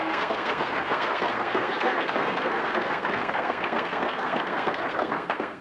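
Audience applauding: many hands clapping in a dense patter that dies away near the end.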